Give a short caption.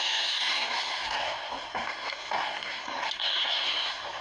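Rustling handling noise from a handheld camera being carried while walking, in uneven swells with a few soft knocks.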